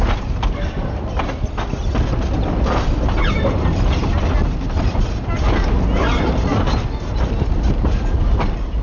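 Narrow-gauge (2 ft 6 in) passenger train running, heard from an open carriage doorway: a steady rumble with the irregular clatter and knocking of wheels over the rail joints.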